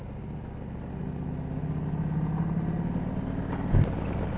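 2013 Harley-Davidson Road Glide Ultra's V-twin engine under way, growing louder in the first half as the throttle opens. About four seconds in there is a single short thump.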